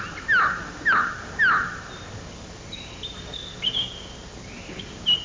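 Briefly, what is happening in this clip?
Birds calling.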